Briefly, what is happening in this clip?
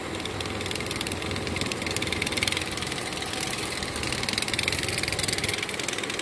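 Vertical milling machine running a ball-burnishing tool over a flat steel workpiece flooded with coolant.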